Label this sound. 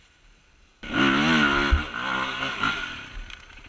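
dirt bike engine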